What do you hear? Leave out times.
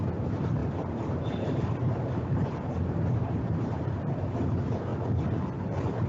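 Steady low background noise: room rumble and microphone hiss picked up by a lecture recording.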